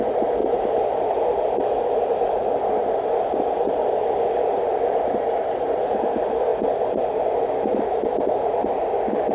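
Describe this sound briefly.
Cat purring steadily.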